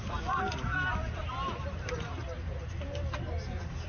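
Scattered shouts and calls from players and onlookers at a junior rugby league match, strongest in the first two seconds and thinner after, over a low steady rumble.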